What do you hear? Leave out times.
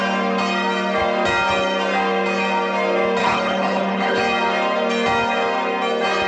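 Full peal of five swinging bronze church bells heard from inside the belfry, their strikes overlapping in an unbroken, steady ringing. The bells are four Schilling bells cast in 1962 (strike tones g', b', c'', d'') and one bell cast in 1772 (e-flat'').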